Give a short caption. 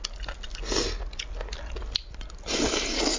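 Close-miked eating sounds of sauced noodles with peppers: steady wet chewing and biting, with frequent short smacks and clicks of the mouth.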